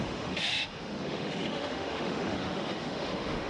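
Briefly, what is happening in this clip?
Ocean surf breaking and washing up a sandy beach in a steady rush, with wind buffeting the microphone.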